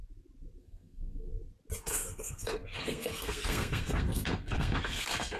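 Stiff paper rustling and crinkling as a white sheet from a vinyl record package is handled, starting about one and a half seconds in, with many sharp crackles.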